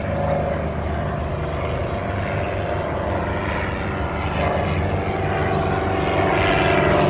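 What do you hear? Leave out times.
Propeller aircraft flying over.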